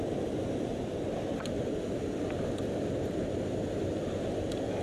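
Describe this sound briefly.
Steady rush of turbulent water churning below a dam, with a few faint, sharp clicks over it.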